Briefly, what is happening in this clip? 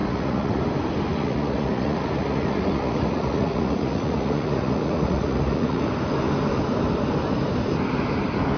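Steady low rushing noise of steam pouring up from a boiling hot-spring pond, with no distinct events.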